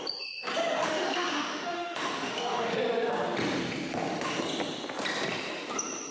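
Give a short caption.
Badminton rally.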